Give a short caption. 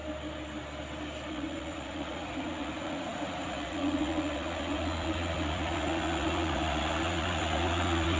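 Diesel truck engine pulling uphill under load, a steady drone that grows louder as the truck climbs up toward and past.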